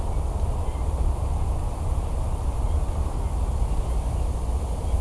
布袋濕地生態園區, Budai Township, Chiayi County - Wetland area
Wetland area, Bird sounds, Wind, Traffic sound
SoundDevice MixPre 6 +RODE NT-SF1 Bin+LR
臺灣省, Taiwan, 9 August, ~16:00